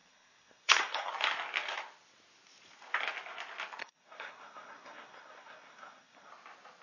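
Plastic ball rattling and rolling through the plastic track of a Catit Senses Circuit cat toy as it is batted by a paw. There is a loud burst of clatter about half a second in and another a couple of seconds later, then a softer, fast rattling run that fades out near the end.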